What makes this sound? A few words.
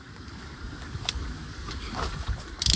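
ratchet wrench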